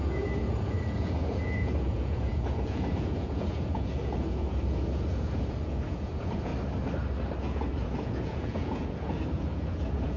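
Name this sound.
freight train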